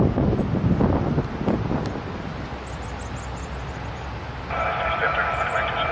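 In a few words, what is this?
freight train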